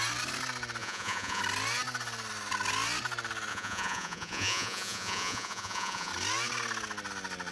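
Petrol brush cutter engine revved up and let fall back again and again, every second or two, as it clears sapling growth.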